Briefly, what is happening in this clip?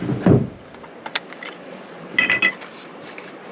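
A small folding camera drone and its gear being handled on a truck's plastic tailgate.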